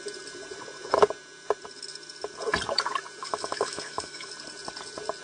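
Underwater water sound as a small diving lure is retrieved: a soft gurgling hiss broken by scattered sharp clicks and crackles, the loudest about a quarter of a second and a second in, with faint steady tones beneath.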